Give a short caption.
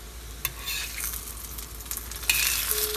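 Chapatis frying in oil on a flat pan, a steady sizzle with a metal spoon scraping and tapping on the bread and pan.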